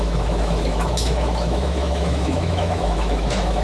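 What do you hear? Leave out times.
Gryphon diamond wet band saw running with water in its tray: a steady whirr with watery splashing while the blade is tested to see if it runs true.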